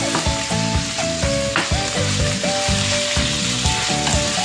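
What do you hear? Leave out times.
Diced chicken breast and chopped onion sizzling in oil in a nonstick frying pan, with a wooden spatula stirring and knocking against the pan many times.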